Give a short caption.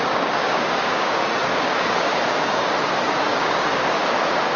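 River water rushing over shallow rapids.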